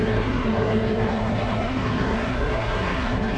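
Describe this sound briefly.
Spec Miata's Mazda four-cylinder engine under race load, its note climbing through the revs and falling back at gear changes and braking.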